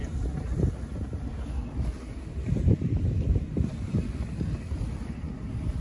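Wind buffeting the microphone over the low rumble of a dog sled running on snow, with uneven low bumps throughout, the strongest about two and a half seconds in.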